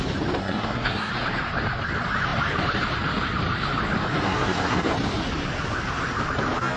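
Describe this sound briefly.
Motorcycle riding fast, heard from a camera on the bike: wind rushing over the microphone on top of the engine running.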